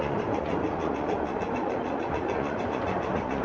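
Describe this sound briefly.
Narrow-gauge railway train running along the track: a steady, unbroken rumble of wheels on rails.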